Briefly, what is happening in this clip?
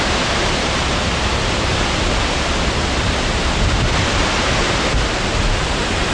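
Waterfall cascading down a granite rock face: a steady, even rushing of falling water.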